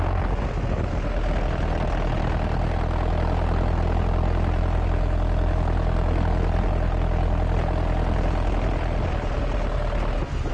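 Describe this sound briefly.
New Holland T5050 tractor's diesel engine running steadily under way on the road, heard close to its upright exhaust stack.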